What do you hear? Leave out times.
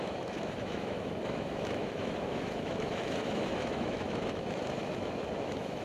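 KTM 620 LC4 single-cylinder four-stroke motorcycle engine running under way.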